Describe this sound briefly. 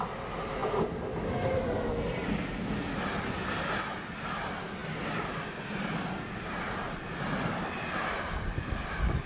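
Freight train of empty container flat wagons passing close behind its locomotive.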